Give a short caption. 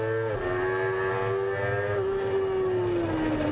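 Sportbike engine at high revs, heard from on board, its pitch rising and falling with the throttle and broken by a few brief sharp dips as it shifts gear.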